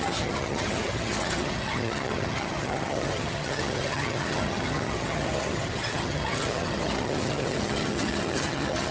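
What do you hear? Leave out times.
Freight train's open-top hopper cars rolling past close by.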